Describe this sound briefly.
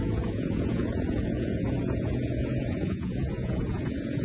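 Motorcycle engine running steadily as the bike is ridden along, heard from on board.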